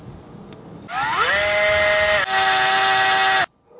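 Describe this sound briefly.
Light clicks of small metal parts being handled.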